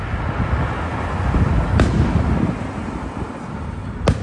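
Aerial firework shells bursting: two sharp bangs about two seconds apart over a continuous low rumble.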